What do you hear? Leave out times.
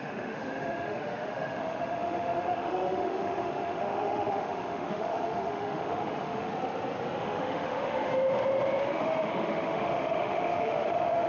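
Taipei Metro train running through a subway tunnel.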